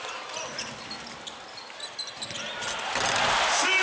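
A basketball being dribbled on a hardwood court, with faint short sneaker-and-ball sounds under the arena noise. The arena noise swells about three seconds in as the ball goes up.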